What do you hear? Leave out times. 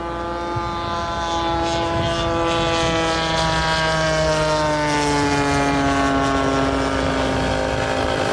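Gasoline engine of a large radio-controlled model airplane flying overhead, its note rising and falling repeatedly with throttle changes and passes.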